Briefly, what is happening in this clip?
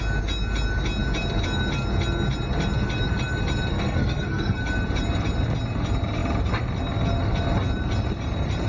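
GE 44-ton diesel locomotive running, heard inside its cab, with the engine rumbling steadily.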